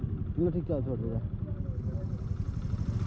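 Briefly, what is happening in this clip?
Small scooter engine running at low riding speed, a steady low pulsing drone, with wind on the microphone.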